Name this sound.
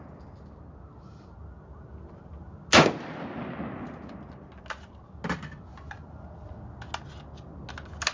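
rifle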